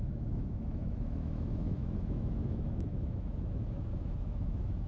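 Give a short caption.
BMW R1250GS boxer-twin motorcycle under way, its engine running steadily beneath a constant low rumble of wind on the microphone.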